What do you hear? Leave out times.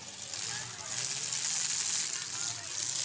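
Demolition derby cars' engines revving and bellowing as they spin and ram one another on a dirt track, with occasional crash impacts and the voices of the crowd mixed in.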